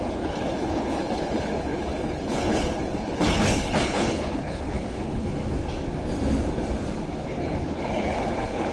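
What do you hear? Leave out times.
A Stockholm Metro C6 train car running on the rails, with a steady rumble and a few sharp clicks from the wheels.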